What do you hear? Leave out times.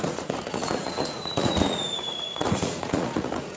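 Fireworks and firecrackers banging and crackling in rapid, overlapping succession, with high whistles that slide slowly down in pitch several times.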